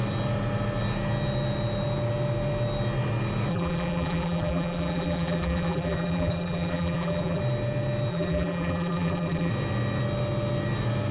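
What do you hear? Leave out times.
Small helicopter running steadily as it comes in to land: a constant low drone with several steady higher tones on top.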